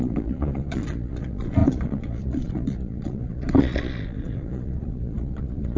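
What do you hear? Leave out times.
Kittens scuffling against a toy plastic wrestling ring on carpet: scattered soft thuds and knocks as they bump the ring, its posts and ropes.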